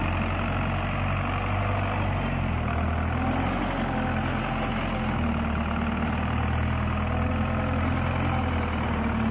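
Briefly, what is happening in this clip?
Weatherill 8H loading shovel's 1960s Ford engine running steadily at idle.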